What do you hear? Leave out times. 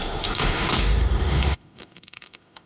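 Packing tape being pulled off its roll and pressed along a panel edge.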